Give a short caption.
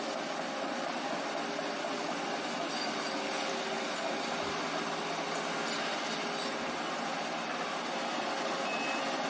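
Heavy construction machinery running steadily: an excavator's diesel engine and hydraulics working as it digs and loads soil into a dump truck, with small knocks from the bucket.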